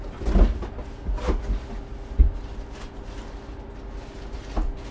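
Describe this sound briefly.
Table-top handling of card packs and envelopes: scattered clicks, taps and light rustles.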